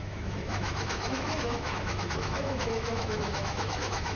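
Surgical saw cutting through the leg bone during a guillotine amputation, a rapid, even rasping rhythm that starts under a second in.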